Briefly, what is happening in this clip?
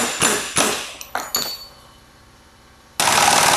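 Impact wrench hammering on the threaded rods of coil-spring compressors fitted to a car's front strut. It comes in several spells of rapid rattling blows.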